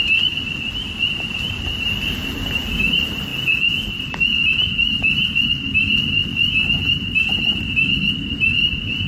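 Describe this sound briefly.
A steady chorus of calling creatures: one continuous high trill, pulsing quickly, over a low rumble.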